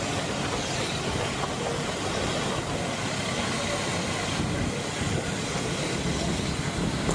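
Steady rush of wind and road noise from riding along a street, with small motorcycles running close by.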